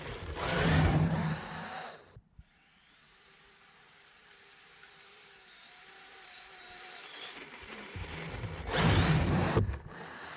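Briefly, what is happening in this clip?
Electric motor and track of a 1/8-scale radio-controlled snowmobile.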